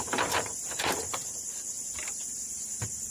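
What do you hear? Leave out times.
Steady high-pitched chorus of insects such as crickets.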